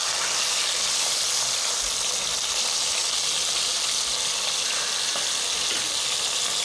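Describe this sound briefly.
Whole pomfret fish sizzling as they fry in hot oil in a pot, with a wooden spatula moving them.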